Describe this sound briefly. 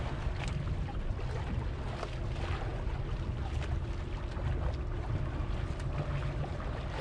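Open-sea ambience aboard a small fishing boat: a steady low rumble of wind on the microphone, with water washing against the hull and scattered small knocks and splashes.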